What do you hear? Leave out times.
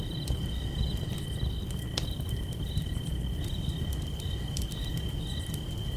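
Campfire crackling with steady chirping crickets and a low rumble underneath.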